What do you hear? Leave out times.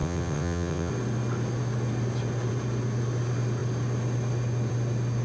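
Fokker 50 turboprop airliner heard from inside the cabin on final approach: a steady, loud propeller and engine drone with a constant low hum and a faint high whine above it.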